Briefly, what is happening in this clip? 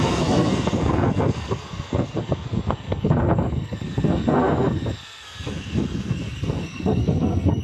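Freight train of open box wagons behind an electric locomotive passing close by: a loud, dense rush of wheels clattering over the rail joints.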